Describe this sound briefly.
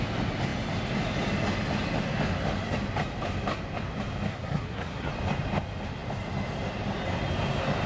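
CN double-stack container train's well cars rolling past, a steady rumble of steel wheels on rail with clickety-clack over the rail joints.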